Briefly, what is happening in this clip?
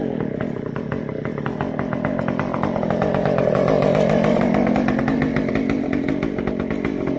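Gas chainsaw clearing brush at the base of a tree.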